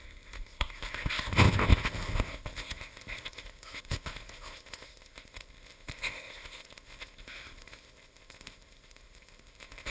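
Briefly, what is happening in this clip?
Running footsteps on a dirt trail, heard as an irregular patter of knocks with rubbing from a body-worn camera.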